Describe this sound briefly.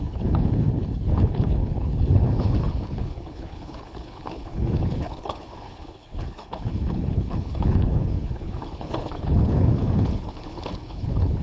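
Mountain bike descending a dirt singletrack at speed.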